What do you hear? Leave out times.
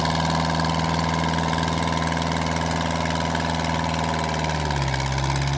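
John Deere 210 backhoe loader's engine running steadily at low speed as the machine is driven.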